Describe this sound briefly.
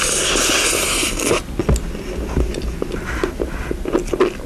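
Reddi-wip aerosol whipped cream can spraying into the mouth in two spurts.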